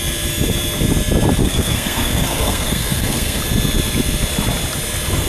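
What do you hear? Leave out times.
Choppy sea water sloshing and splashing against a small boat's stern and added transom well, in uneven swells, with wind on the microphone and a faint steady hum of the boat's Suzuki outboard engine. The water washes in at the low transom because the outboard sits too low and close to it.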